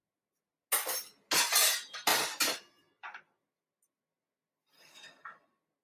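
Dishes clattering on a kitchen counter as plates and utensils are handled. There is a run of loud knocks and scrapes lasting about two seconds, then a single clink, and a softer scraping sound a couple of seconds later.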